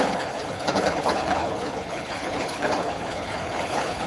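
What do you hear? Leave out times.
Steel roller coaster train climbing a chain lift hill: a steady mechanical rumble with a rapid run of clicks and clacks from the lift chain and anti-rollback, with people's voices.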